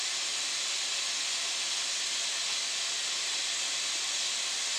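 Water running from a kitchen tap, a steady even hiss.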